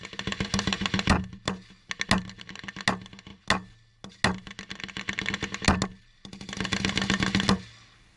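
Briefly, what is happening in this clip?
Infantry live fire.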